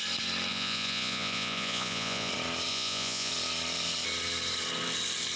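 Engine-powered brush cutter running at high speed while trimming a low hedge; its engine note drops about one and a half seconds in, then holds steady.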